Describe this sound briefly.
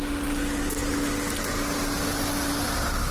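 A motor running with a steady low hum over a low rumble.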